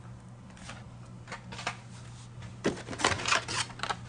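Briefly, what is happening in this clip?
Carded Hot Wheels cars in plastic blister packs being handled.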